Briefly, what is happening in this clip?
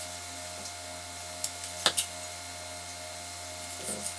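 A few faint knife strokes slicing through a raw carrot onto a wooden cutting board.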